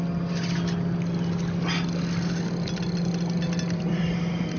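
Boat engine running steadily, a constant low hum, with a few faint clicks.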